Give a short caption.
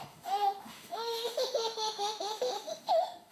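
A baby laughing hard: long belly laughs in repeated bursts.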